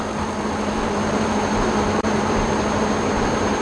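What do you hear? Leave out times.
Steady room noise: an even hiss with a low, steady hum.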